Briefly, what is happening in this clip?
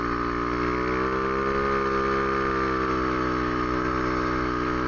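Snow bike (a dirt bike fitted with a track-and-ski kit) running at high revs through deep snow, its pitch wavering with the throttle.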